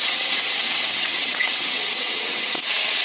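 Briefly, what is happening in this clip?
Chopped garlic sizzling in hot oil in a pan.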